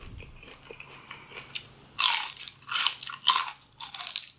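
A raw celery stalk being bitten and chewed: a loud crisp crunch about two seconds in, then a string of shorter crunches as it is chewed.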